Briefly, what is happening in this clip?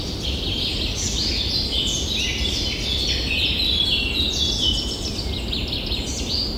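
Dense chorus of small songbirds, many overlapping quick chirps and trills, over a steady low background hum.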